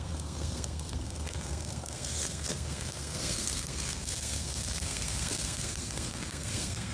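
Dry hay crackling and rustling close to the microphone, with scattered sharp clicks, the loudest one about five seconds in.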